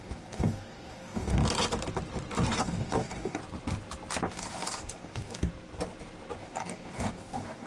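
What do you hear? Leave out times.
A cardboard trading-card box being unwrapped and opened by hand.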